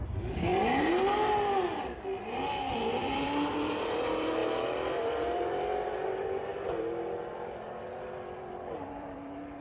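Tuned Cadillac CTS-V's supercharged V8 launching hard at full throttle about half a second in. Its pitch rises and falls sharply, then the engine pulls steadily up through the gears, with upshifts about six and a half and eight and a half seconds in, and fades as the car runs away down the quarter-mile drag strip.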